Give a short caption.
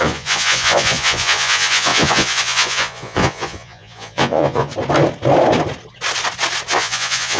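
Broom scrubbing a wet floor in quick back-and-forth strokes, a steady hissing scrape.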